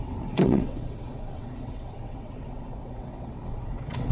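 Low steady rumble inside a car's cabin, stopped in traffic, with one loud short thump about half a second in. Near the end, the hiss of tyres on wet road rises.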